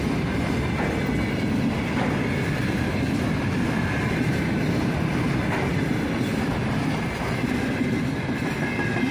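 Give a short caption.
Container flatcars of a freight train rolling past at speed, a steady loud rumble and clatter of steel wheels on the rails with a faint wavering squeal.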